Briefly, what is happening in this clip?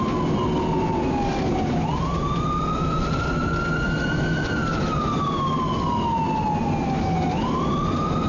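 Fire engine siren heard from inside the cab while the truck runs to a call.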